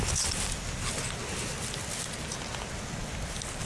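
Ferrocerium rod (fire steel) scraped with a striker to throw sparks onto dry grass tinder. There is one sharp, high scrape about half a second in, then a few fainter scrapes.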